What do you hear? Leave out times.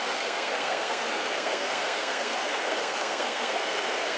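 Steady rush of a forest stream flowing over rocks.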